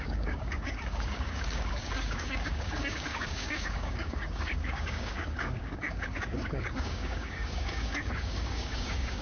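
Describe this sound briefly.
A flock of ducks quacking and calling continually, many short calls overlapping, over a steady low rumble.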